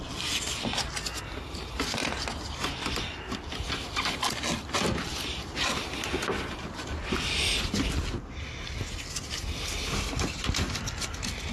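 Handling noise of a small coolant hose being pushed onto a radiator fitting and its worm-drive hose clamp worked with a screwdriver: scattered clicks, knocks and scrapes of plastic and metal, the sharpest knock about two seconds in.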